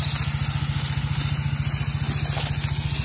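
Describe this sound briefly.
Pressurised herbicide spray hissing steadily from the nozzle of a hand-held spray lance, over a steady low hum from the sprayer's small petrol engine and pump.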